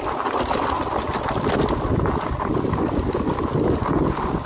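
VoltBike Nitro fat-tyre electric bike rolling over a loose gravel and dirt track: a rough, uneven rumble of the 4-inch tyres on stones, with scattered clicks and a sharp knock about three-quarters of a second in.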